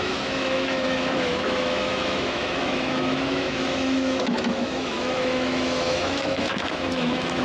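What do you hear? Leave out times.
Volvo 220E tracked excavator's diesel engine running steadily as it digs and swings, with occasional sharp knocks and clatter from the bucket and debris.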